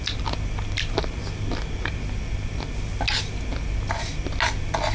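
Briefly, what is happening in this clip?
Close-up chewing of dry, uncooked basmati rice grains: irregular small crunches and crackles.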